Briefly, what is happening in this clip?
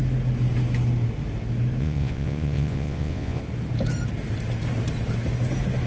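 Off-road vehicle's engine running with a steady low drone, heard inside the cab as it crawls along a rocky trail.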